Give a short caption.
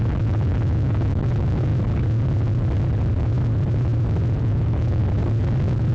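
Storm wind buffeting an outdoor webcam's microphone: a loud, steady low rumble with no letup.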